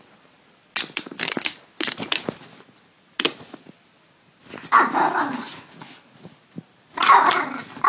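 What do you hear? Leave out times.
Brussels Griffon growling and barking in five bouts.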